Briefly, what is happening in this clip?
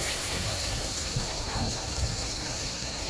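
Water trickling and running steadily from a stone grotto wall fountain over its steps into the basin.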